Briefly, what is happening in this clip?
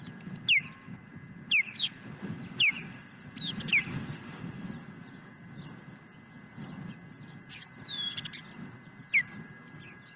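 Ospreys calling on the nest.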